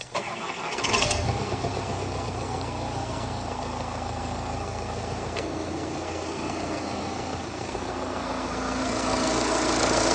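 A freshly rebuilt VW T5 bus diesel engine (new piston rings and bearings, reconditioned head) starts about a second in and settles into a steady idle, louder near the end. It runs without the piston rattle the owner had feared.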